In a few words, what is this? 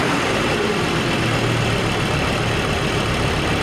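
car engine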